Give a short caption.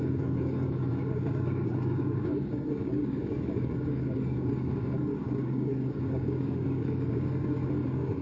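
Harley-Davidson V-twin motorcycle engine running steadily at highway cruising speed, heard from on the bike, mixed with wind and road noise. The engine note shifts slightly a few times.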